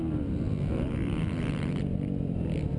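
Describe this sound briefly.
Dirt bike engine running hard around a motocross track, revving up and down again and again as the rider works the throttle through the laps.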